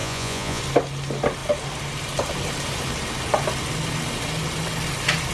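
Onion-tomato masala sizzling and bubbling in vegan butter in a frying pan, with a few scattered pops, over a steady low hum.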